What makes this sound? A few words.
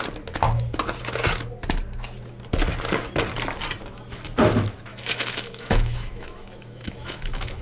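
card pack wrapper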